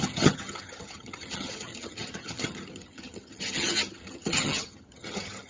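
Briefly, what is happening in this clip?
Gift wrapping paper crinkling and rustling in irregular bursts as a baby grabs and pulls at it.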